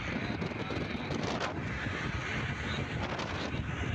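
Steady road and wind noise of a car driving at motorway speed, heard from inside the car, with wind buffeting the microphone.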